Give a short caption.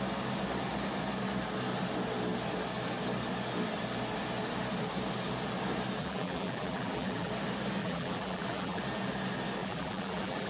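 Cabin noise of a de Havilland DHC-6 Twin Otter floatplane on its landing run on water: the steady drone of its two PT6A turboprop engines with a high turbine whine that drifts slightly in pitch, over the rush of spray off the floats.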